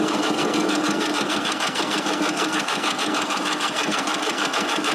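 Polaris Pro 1200 three-cylinder two-stroke PWC engine being turned over by its starter for a compression test on the PTO-side cylinder: a steady whir with an even, fast chug of about eight to nine beats a second. The compression is healthy, about 150 psi.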